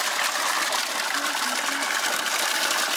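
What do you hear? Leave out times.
Water from a hose gushing steadily into a plastic water tub, a constant even rush.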